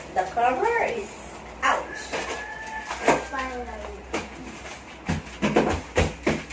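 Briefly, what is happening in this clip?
Cardboard and packing being handled while a large cardboard box is unpacked.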